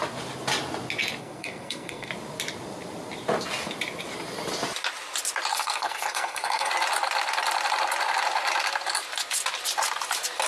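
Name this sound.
door panel trim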